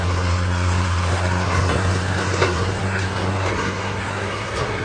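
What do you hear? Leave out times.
Tractor engine running steadily under load, pulling a rotary cutter (bush hog) through field growth, with the cutter's rushing noise and scattered clicks and knocks from material being hit.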